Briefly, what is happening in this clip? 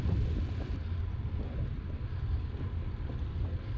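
Wind buffeting the microphone of a bicycle-mounted camera, with bike tyres rolling over tarmac: a steady low rumble.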